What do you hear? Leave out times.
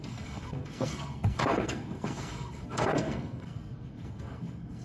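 Heavy battle ropes being whipped in waves, slapping the artificial turf over and over.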